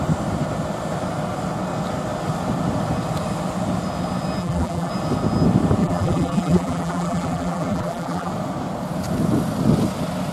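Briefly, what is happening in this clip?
Diesel lorry engine running steadily in a loading yard.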